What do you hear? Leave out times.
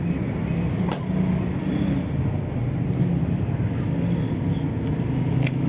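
Cleaver chopping through chicken onto a wooden block.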